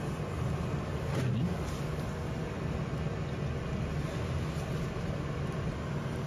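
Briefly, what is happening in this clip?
Steady low background hum.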